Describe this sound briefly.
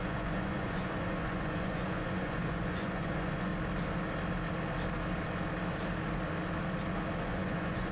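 Steady machine hum made of several even tones, with a few faint clicks.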